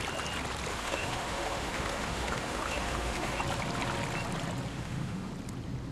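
Small forest stream trickling and splashing over the forest floor, a steady rush of running water that softens toward the end.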